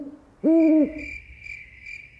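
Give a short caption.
Nighttime nature sounds.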